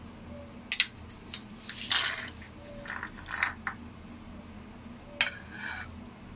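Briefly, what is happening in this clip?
Metal spoon clinking and scraping as butter is scooped out for a cake batter: several short, sharp clinks and scrapes.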